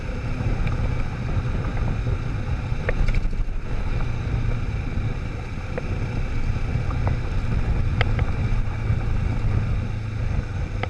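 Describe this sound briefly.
Kawasaki motorcycle riding at speed on a gravel road: a steady low engine and tyre rumble under heavy wind noise on the microphone, with a few sharp clicks.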